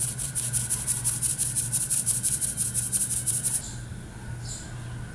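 Flour being sifted through a handheld wire-mesh sieve: a faint, rhythmic rasping at about six strokes a second as the sieve is shaken over the bowl, stopping about three and a half seconds in.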